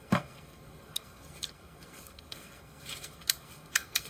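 A plastic paint bottle set down on a work table with a single knock shortly after the start, followed by a few scattered light clicks and taps of handling.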